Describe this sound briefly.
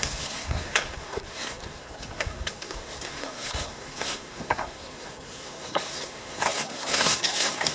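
Crunching footsteps and rustling in dry fallen leaves, with scattered crackles and a few sharp knocks, as a metal ladder tree stand is lifted and stood upright.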